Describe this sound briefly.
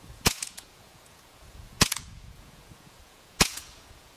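WE TT-33 Tokarev gas blowback airsoft pistol, gassed with propane, fired in slow single shots.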